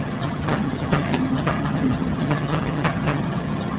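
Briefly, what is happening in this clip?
Train coaches passing close by, their wheels running with a steady rumble and a clickety-clack over the rail joints.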